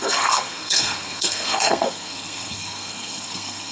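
A utensil stirring and scraping in a steel pot of frying fish and potato mixture, four or five strokes in the first two seconds, then a faint steady sizzle.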